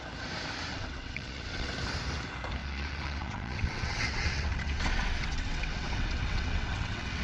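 Wind buffeting the microphone over the low rumble of an ambulance van's engine as it pulls away; the rumble grows heavier about two-thirds of the way through.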